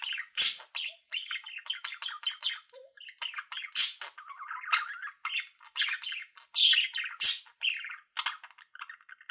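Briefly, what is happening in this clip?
Budgerigars chattering: a run of quick chirps and sharp squawking calls over softer warbling chatter.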